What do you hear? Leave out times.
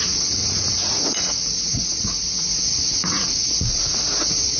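Kitchen knife slicing tomatoes on a plastic cutting board: a few scattered sharp taps as the blade hits the board, over a steady high hiss.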